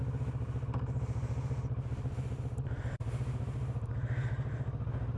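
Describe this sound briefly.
Kawasaki Z650RS parallel-twin motorcycle engine running while under way, a steady low drone with road noise.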